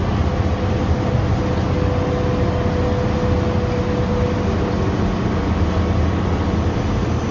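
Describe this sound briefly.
Bus engine and road noise heard from inside the cabin of a non-AC GSRTC express bus while it is under way: a steady low rumble with a thin whine that comes and goes.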